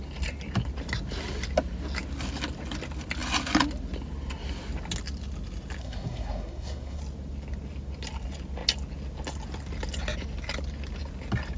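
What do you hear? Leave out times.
Close-up chewing and biting on a Philly cheesesteak sub, with small clicks and paper-wrapper rustles, over a steady low hum.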